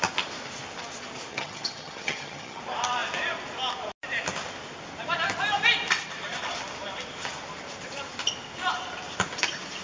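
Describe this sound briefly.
Footballers' shouts carrying across the pitch in scattered bursts, with the occasional thud of the ball being kicked.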